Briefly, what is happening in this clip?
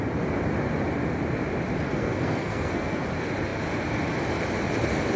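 Ocean surf breaking and washing up a sandy beach, a steady rushing wash, with wind buffeting the microphone.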